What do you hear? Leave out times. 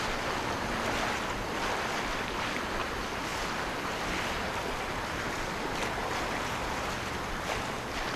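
Wind buffeting the microphone over small waves lapping on open lake water, a steady rushing noise with a few faint splashes or ticks in it.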